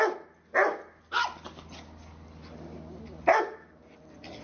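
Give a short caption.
Two dogs, a Yorkshire terrier and a Rottweiler, barking in play: about two dozen sharp barks, many in quick runs of two to four, with low growling between them.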